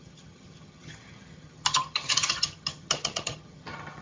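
Two quick flurries of light, sharp clicks and taps, the first about two seconds in and the second a second later, with one more click near the end.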